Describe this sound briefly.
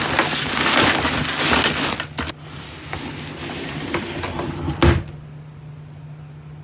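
Handling noises in a small room.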